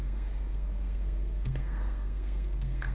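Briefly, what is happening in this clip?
Typing on a computer keyboard: irregular key clicks, a few at a time with short pauses, over a steady low hum.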